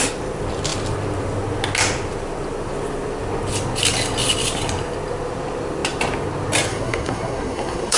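Kitchen utensils and metal pans clinking and knocking a few times, the loudest clatter near the end, over a steady low background hum.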